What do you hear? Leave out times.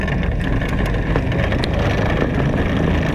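Wind buffeting the microphone and water rushing past a Hobie Cat 16 catamaran under sail at speed, with a low steady hum that fades in and out.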